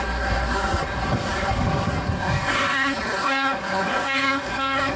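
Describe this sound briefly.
Air horns of several cement mixer trucks sounding together in long, overlapping held blasts at different pitches.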